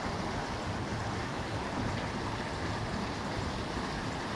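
Steady rush of water spilling over a small concrete ledge into a channel, an even, unbroken hiss.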